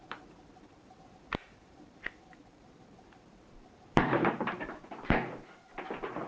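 Plastic-and-metal clicks of an airsoft pistol being handled. A few light clicks as a shell is seated in the breech, then about four seconds in a loud snap and a quick run of clicks and rattles, with another sharp snap about a second later, as the mechanism is worked by thumb.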